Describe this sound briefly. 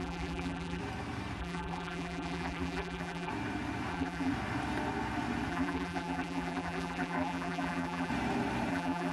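Diesel engines of single-drum road rollers running steadily as they compact a gravel road base.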